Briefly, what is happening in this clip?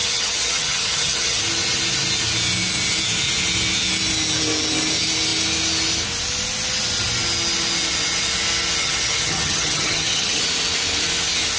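Angle grinder running with a thin abrasive disc, grinding down a weld on thin stainless steel tube. It makes a steady whine over a gritty hiss, and the pitch dips briefly several times as the disc is pressed into the metal.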